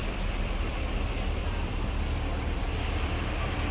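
Large diesel bus engine running steadily nearby, a deep even rumble with road-and-terminal noise over it.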